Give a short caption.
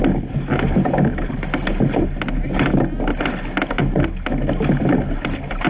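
Surf boat being rowed through the sea.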